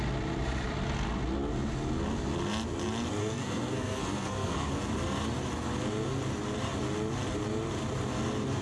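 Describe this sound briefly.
Off-road race buggy engine running at idle, its pitch wavering slightly, with other race cars' engines running around it.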